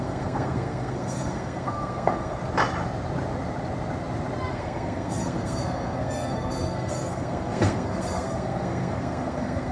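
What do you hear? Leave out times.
Diesel locomotive's engine running steadily as it creeps along at low speed.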